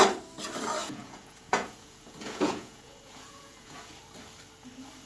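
Slotted metal spatula stirring and scraping semolina against a steel pan as it roasts in ghee, three sharp scrapes in the first three seconds, then quieter.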